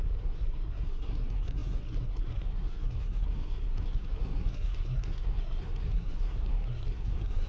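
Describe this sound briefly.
Road noise inside a Tesla's cabin on a wet highway: a steady low rumble with the hiss of tyres on wet pavement and rain on the car.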